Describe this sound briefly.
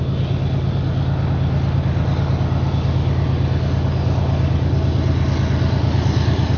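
Diesel freight locomotives working hard up a grade under a heavy intermodal train: a steady low engine drone that grows steadily louder as they approach.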